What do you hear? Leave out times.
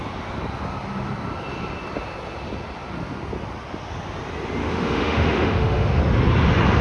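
Jet airliner engines at an airport.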